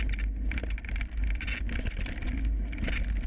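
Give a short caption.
Wind buffeting the camera microphone of a downhill mountain bike at speed, a steady low rumble throughout, with the clatter and rattle of the bike bouncing over a rough dirt trail coming in bursts.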